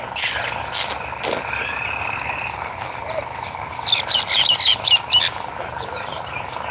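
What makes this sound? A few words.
birds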